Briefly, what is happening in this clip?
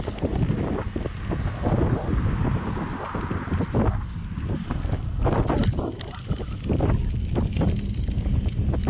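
Wind buffeting the microphone of a camera on a moving bicycle: a loud, gusting low rumble.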